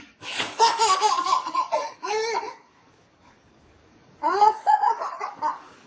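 A baby laughing in high-pitched bursts: a short laugh, then a long run of repeated laughs, and after a pause another burst about four seconds in.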